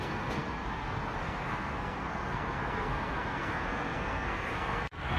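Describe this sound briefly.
NYC Subway train running over the steel Williamsburg Bridge: a steady rumble with wheel clatter on the track.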